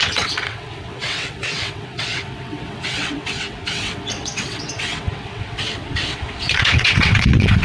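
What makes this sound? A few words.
spray can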